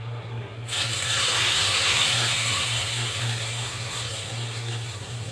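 Hot tempering oil with dried red chillies and ground red chilli poured from a ladle into yogurt kadhi, sizzling. The hiss starts suddenly about half a second in and slowly dies down, over a steady low hum.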